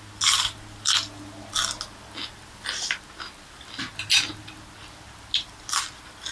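Mouth-close crunching and chewing of a raw green vegetable stick: a series of short crisp crunches, the loudest about four and a half seconds in.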